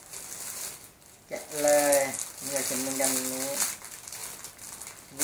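Clear plastic packaging crinkling as a set of toy Dragon Balls is handled, with a man's voice making drawn-out wordless sounds from about one and a half seconds in.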